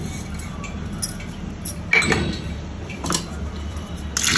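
Metal spoon clinking against a steel pressure-cooker pot of toor dal: one sharp, ringing clink about two seconds in and a few lighter taps. Near the end water starts pouring into the pot with a steady splashing hiss.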